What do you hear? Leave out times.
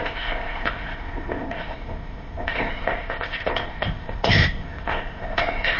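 Hand tools clinking and clicking against the motorcycle's front axle and brake caliper fittings as the front wheel is worked on. The clicks are irregular.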